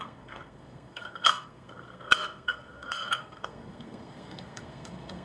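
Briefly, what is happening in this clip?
Metal twist-off lids being screwed tightly onto glass jars: short runs of clicks and scrapes as each lid turns on the jar threads.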